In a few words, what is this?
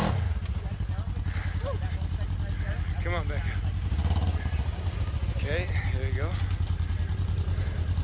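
UTV engine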